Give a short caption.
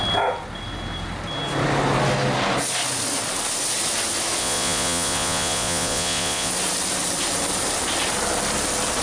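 Tipper truck's reversing beeper sounding in short high pulses.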